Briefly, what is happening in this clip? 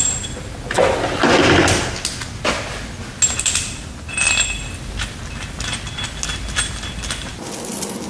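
Hand tools clinking and scraping against a brake caliper as its piston is screwed back into the bore.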